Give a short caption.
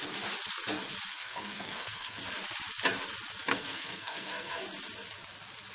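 Egg sizzling in hot oil in a non-stick frying pan while a spatula repeatedly scrapes and chops it into pieces, frying it through.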